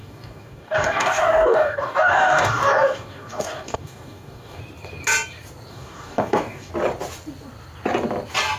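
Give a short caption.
A rooster crowing several times in the background over kitchen sounds: noodles boiling and being stirred in a steel pot, with a few sharp clinks of the ladle against the pot.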